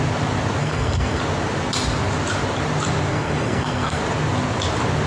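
A person chewing a leaf-wrapped mouthful of raw beef salad, with scattered soft wet clicks and smacks of the mouth and one louder smack about one and a half seconds in, over a faint steady low hum.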